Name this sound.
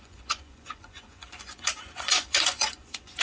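antenna connector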